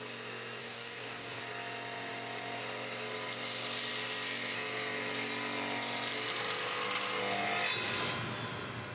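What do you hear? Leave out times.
Table saw cutting a groove along a thick wooden beam. The cutting noise grows steadily louder as the beam is fed through.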